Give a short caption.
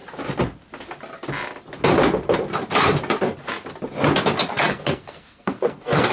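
Ryobi Link rolling tool box's wheels knocking against wooden stair treads, one thump per step as it is hauled over the stairs, with boots treading on the steps.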